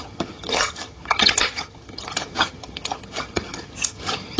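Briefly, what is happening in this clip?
Glossy slime being pressed and kneaded flat by hands, giving off irregular sticky clicks and pops.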